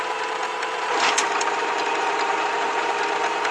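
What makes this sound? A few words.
machine hum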